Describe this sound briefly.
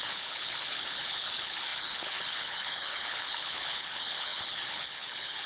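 Chicken livers sizzling steadily on a flat tawa griddle, nearly done.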